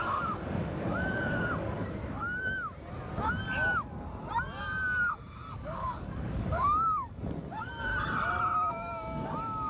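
A woman screaming in terror on a roller coaster: a string of about ten short, high screams roughly a second apart, over wind rushing across the microphone.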